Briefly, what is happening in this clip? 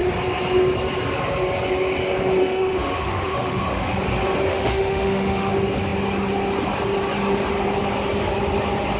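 Seibu 2000 series electric train running: a steady rumble of wheels on rails under a motor and gear whine whose pitch rises slowly as the train gathers speed.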